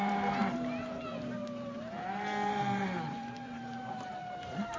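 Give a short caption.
Two bulls bellowing in long, overlapping moans while fighting head to head, one low and one higher, each call sliding slowly down in pitch. The calls come in about three waves.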